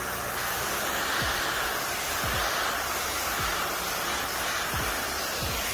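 Garden hose spraying water onto a car's hood, a steady hiss that cuts off suddenly near the end.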